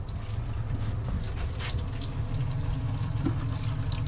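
Water spraying from the fill fitting of an empty fiberglass fish box as its pump runs, splashing against the box walls: the line is flowing again after being blocked, which the owner puts down to ice in the line. A steady low hum runs underneath.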